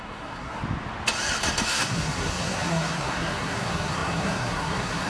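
A 2008 Chevrolet Silverado's engine is remote-started: the starter cranks briefly about a second in, then the engine catches and settles into a steady idle.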